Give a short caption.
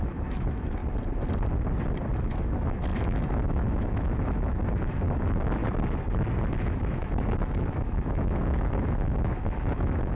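Wind buffeting the microphone of a camera carried on a moving road bicycle.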